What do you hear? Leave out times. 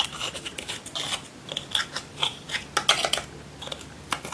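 A light rattle of sequins shaken out of a small glass bottle.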